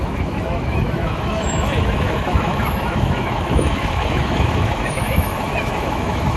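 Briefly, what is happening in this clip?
Busy city street: steady traffic rumble with the chatter of a large crowd on foot.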